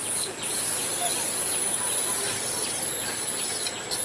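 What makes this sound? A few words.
insects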